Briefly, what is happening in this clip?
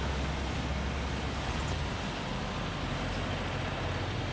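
Volvo truck's diesel engine running as the truck drives, under a loud steady rush of noise.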